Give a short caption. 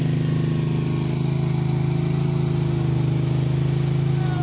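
Engines of asphalt-paving machines (a skid-steer loader, an asphalt paver and a small ride-on double-drum roller) running steadily at close range.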